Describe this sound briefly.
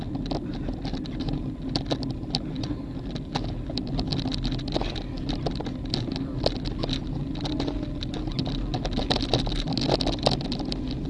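Road bike rolling over rough pavement, heard through a bike-mounted camera.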